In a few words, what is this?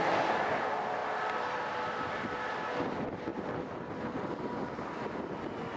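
wind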